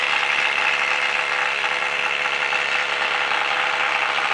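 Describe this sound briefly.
Hilti Nuron 22V cordless impact driver hammering steadily as it drives a spade bit through a wooden beam.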